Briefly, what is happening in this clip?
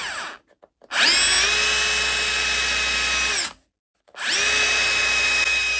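Bosch UniversalHammer 18V cordless SDS-plus rotary hammer drilling into a steel bar held in a vise.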